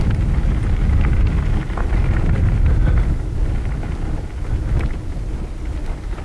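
Bicycle riding along a gravel towpath: a low rumble of tyres on gravel and wind on the microphone, with a few light clicks and rattles from the bike. The rumble grows quieter over the second half.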